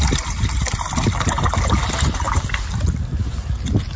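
Water bubbling in a small pan over a gas camp stove, with a low rumble of wind on the microphone throughout; the bubbling fades out about two and a half seconds in.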